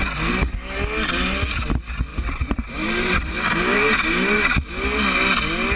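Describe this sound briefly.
Turbocharged 1115cc Yamaha Nytro snowmobile's four-stroke triple running hard, its revs rising and falling again and again with the throttle, heard from the rider's helmet over a steady rushing hiss.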